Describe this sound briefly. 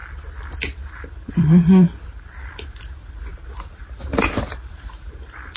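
Mouth sounds of someone eating dry cornstarch: soft chewing with scattered clicks and crunches.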